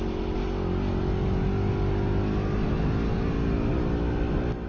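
Motorcycle engine running steadily while riding, its pitch wavering slightly.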